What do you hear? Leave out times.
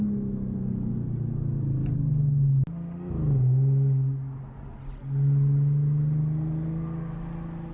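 Audi S5's supercharged 3.0-litre V6 through an X-pipe and muffler-delete exhaust.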